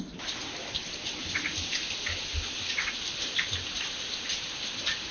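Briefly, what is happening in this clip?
Steady patter of light rain: a soft hiss with many scattered drip ticks.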